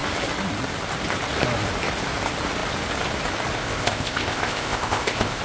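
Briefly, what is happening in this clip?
Steady rain pattering on a tent awning, an even hiss with light scattered clicks from spoons and plates.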